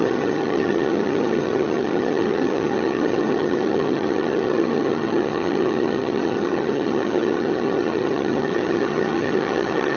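Handheld butane torch burning with a steady hissing flame.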